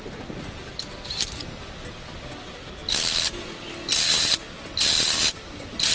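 INGCO cordless impact wrench tightening the nut on the magneto flywheel rotor of a Hero Honda Passion engine. It fires in short bursts: one brief faint burst about half a second in, then four louder bursts about a second apart in the second half.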